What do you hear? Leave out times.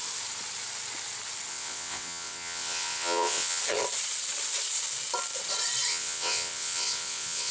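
Green chillies and onions sizzling in a hot aluminium wok while a metal spatula stirs and scrapes the pan in runs of short strokes.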